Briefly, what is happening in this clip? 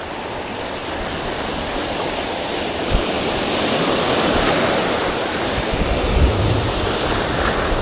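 Waves breaking on a beach, a steady rushing wash that swells and falls.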